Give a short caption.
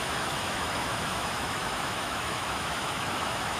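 Waterfall rushing: a steady rush of falling water.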